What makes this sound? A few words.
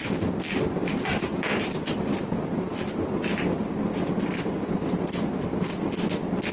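cat paws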